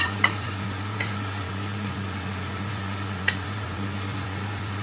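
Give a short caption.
Food being plated from a pan: a wooden spatula scraping and clinking against the pan and ceramic plates several times, over a steady low hum.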